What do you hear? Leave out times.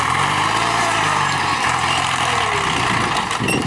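Ford 6610 tractor's diesel engine running as it works a sugarcane grab loader, its pitch stepping up and down several times as the revs change.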